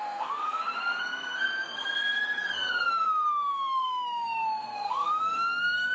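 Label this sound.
ambulance siren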